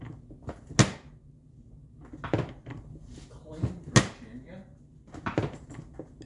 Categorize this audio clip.
Sound effects > Objects / House appliances